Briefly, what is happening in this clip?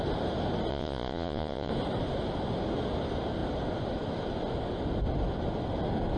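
Surf washing and churning against sea rocks, with wind rumbling on the microphone.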